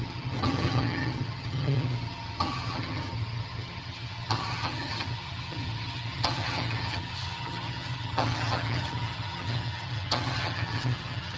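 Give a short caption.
Automatic auger-filler sachet packing machine running.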